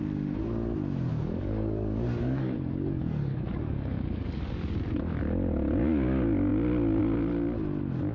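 Two-stroke motocross bike ridden hard on a dirt track, its engine pitch repeatedly rising and falling as the throttle is opened and rolled off.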